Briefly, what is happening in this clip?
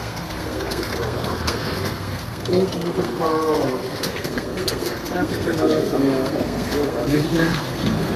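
Domestic pigeons cooing repeatedly, short rising-and-falling calls one after another.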